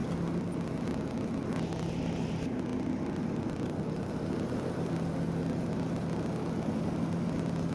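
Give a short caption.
Riding lawn mower engine running steadily as the John Deere D105 drives over the lawn.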